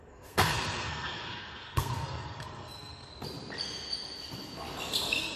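A volleyball being struck twice, sharp smacks about a second and a half apart that echo around the gym, with the first the loudest. Brief high squeaks follow in the second half.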